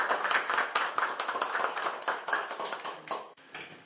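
A small group of people clapping, a dense run of quick claps that dies away about three and a half seconds in.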